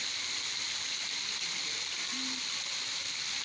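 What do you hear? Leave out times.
Steady splashing and churning of water as a dense crowd of koi thrashes at the pond surface for food, with faint scattered ticks of small splashes.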